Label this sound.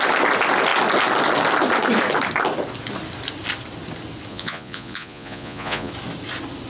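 crowd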